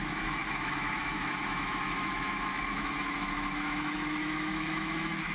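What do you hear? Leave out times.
Race car driven at speed, heard from a camera under the car by the left rear wheel: the engine note slowly rises and falls over steady road and wind noise.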